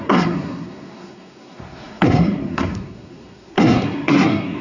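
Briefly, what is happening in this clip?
Soft-faced hammer striking a Ford F-250 wheel bearing hub assembly, driving it into place.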